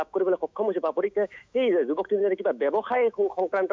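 A correspondent's report phoned in over a telephone line: continuous speech, thin and narrow-band, with the highs and lows cut off.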